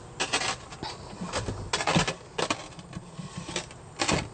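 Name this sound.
planter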